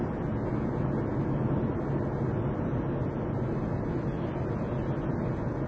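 Steady engine hum and tyre and road noise heard inside a moving Škoda Octavia's cabin, even throughout with no changes.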